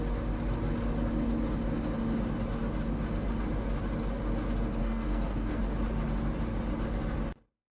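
Claas Jaguar 890 forage harvester running under load while chopping maize into a trailer alongside: a loud, steady machine drone with a constant hum. It cuts off suddenly near the end.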